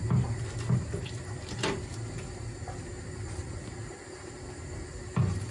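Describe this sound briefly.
Metal tongs clacking and scraping against a metal oven grill tray as pieces of grilled chicken are turned.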